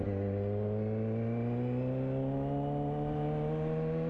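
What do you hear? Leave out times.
Inline-four sport bike engine heard from the rider's seat, accelerating through the gears: its pitch climbs steadily and drops sharply at each of three upshifts.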